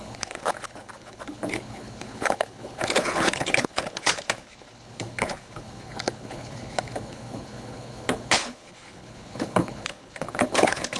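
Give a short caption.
Irregular runs of sharp clicks and clacks from the action of a Mauser SR airsoft sniper rifle being worked by hand, in clusters with short pauses between them.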